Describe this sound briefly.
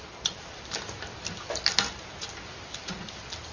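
Fingers mixing and scraping rice and dal on a stainless steel plate: irregular small wet clicks and scrapes.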